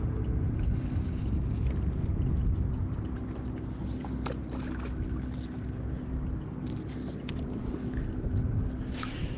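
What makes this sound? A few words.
boat motor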